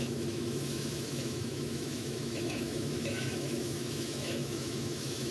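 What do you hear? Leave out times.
Sliced bitter melon sizzling steadily in a wok with a little water as a metal spatula stirs it, with short scrapes of the spatula against the pan now and then.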